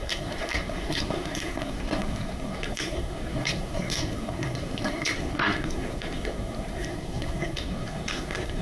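A person chewing and biting food, salad and bread, with many small wet mouth clicks and one sharper click about five and a half seconds in.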